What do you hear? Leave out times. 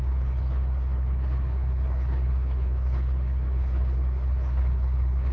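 Tractor diesel engine running at a steady speed, heard from inside the cab with a constant low drone and the rattle of the cab.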